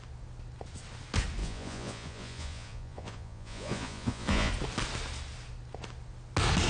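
A series of sharp thuds and slaps over a steady low hum: a hard one about a second in, two more near the middle, and a doubled one near the end. Then the sound cuts off abruptly to silence.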